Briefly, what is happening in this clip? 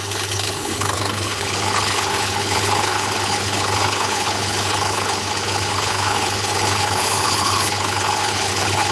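Myford ML7 lathe starting up and running steadily with a low motor hum while a light skim cut is taken along a test bar.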